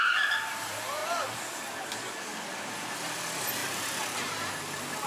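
Busy night-time street ambience with passing voices and a low traffic hum, opened by a loud high squeal lasting under a second.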